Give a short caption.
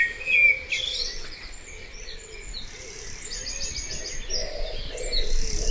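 Dawn chorus recording of many wild birds singing and chirping together, with softer, lower calls underneath.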